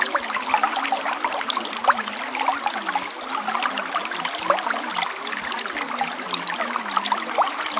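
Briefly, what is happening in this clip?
Steady recording of running water, a trickling, babbling stream, used as the masking track for subliminal affirmations that are not heard as speech.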